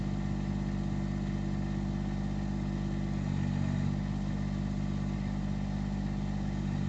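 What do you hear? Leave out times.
Massey Ferguson GC1710 compact tractor's three-cylinder diesel engine running steadily while it powers the backhoe hydraulics digging out a tree stump. Its note changes a little now and then as the hydraulics take the load.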